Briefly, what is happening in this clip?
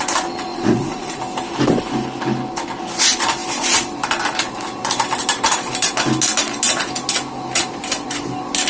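Irregular light metallic clicks and taps from hands fitting small motorcycle parts, such as the front drum brake arm and cable, over a faint steady hum.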